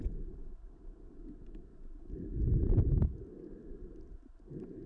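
Muffled underwater water noise picked up by a submerged camera: a low, rumbling wash with a few faint clicks, swelling louder for about a second midway.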